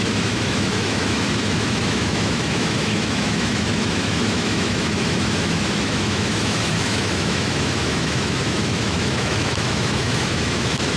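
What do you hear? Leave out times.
Steady rushing hiss of the small waterfalls' falling water.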